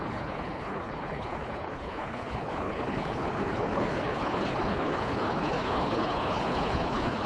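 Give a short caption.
Ocean surf breaking on a sandy beach, a steady rushing noise, mixed with wind buffeting the microphone.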